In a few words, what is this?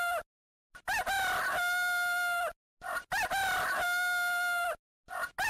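rooster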